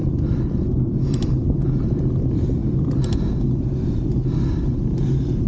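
Steady low rumble of wind on the microphone and tyre noise from a road bike rolling down the road, with two short high-pitched clicks about one and a half and three seconds in.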